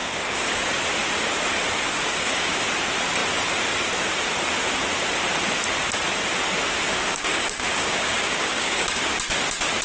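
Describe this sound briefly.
Steady rush of a nearby river, with scattered sharp knocks of a hammer on bamboo poles.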